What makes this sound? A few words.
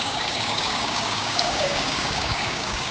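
fountain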